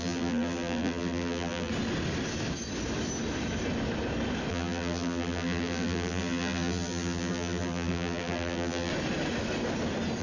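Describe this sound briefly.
Freight cars of a passing train rolling by at close range: a loud, steady rumble and clatter of steel wheels on the rails.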